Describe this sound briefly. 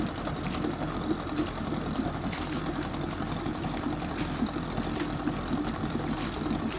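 A 1964 Johnson 40 hp two-stroke outboard running in a test barrel, its propeller churning the water.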